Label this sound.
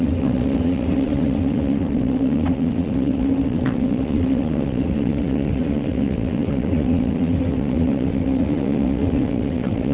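excavator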